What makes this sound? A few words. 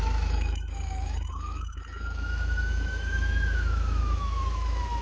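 siren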